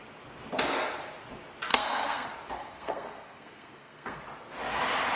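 Cordless faux-wood window blind being fitted and lowered: a plastic knock and then a sharp click as the headrail is snapped into its mounting brackets, then a longer rustling clatter of the slats near the end as the blind comes down.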